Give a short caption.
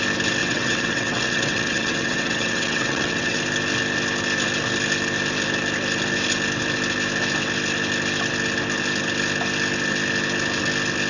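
Steady machine hum with a high whine, unchanging throughout.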